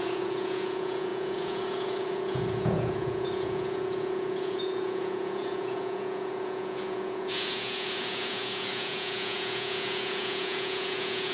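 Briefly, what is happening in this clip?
Compressed-air paint spray gun hissing as it sprays paint onto a CNC-cut MDF panel, over a steady hum.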